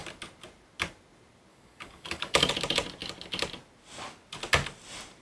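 Typing on a computer keyboard: a few scattered keystrokes, then a quicker run of keys around the middle, and a few more near the end.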